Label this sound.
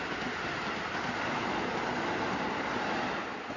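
train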